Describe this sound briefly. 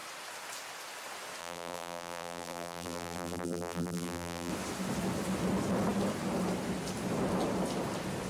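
Steady rain falling.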